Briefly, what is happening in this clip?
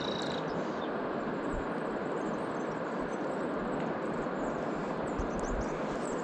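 Steady rush of a fast-flowing river, a constant even noise.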